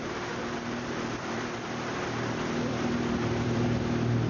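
Motorboat engine running steadily at towing speed, a constant low hum under the rush of water and wash churning behind the boat.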